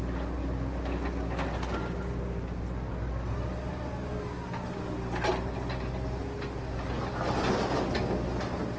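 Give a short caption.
Komatsu PC200 hydraulic excavator's diesel engine running steadily under load, its hydraulic whine stepping up and down in pitch as the boom and bucket work. Occasional sharp knocks come from the bucket and linkage as it digs into the muddy bank.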